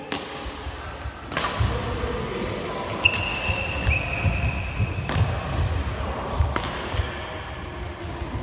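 Badminton rally echoing in a sports hall: sharp racket hits on the shuttlecock, one every second or two, with thudding footsteps of the players on the hall floor in between. About three and a half seconds in comes a squeak of a sports shoe on the floor, lasting about two seconds.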